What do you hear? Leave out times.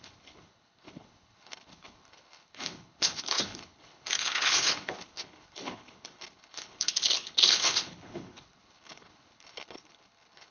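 Hook-and-loop (Velcro) straps of a fabric grab handle being ripped apart and pressed together around a roll-cage bar: several short tearing bursts.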